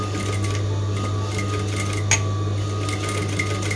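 Singer 3191D200A electric sewing machine stitching a seam: a rapid run of needle clicks, with one louder click a little past two seconds in.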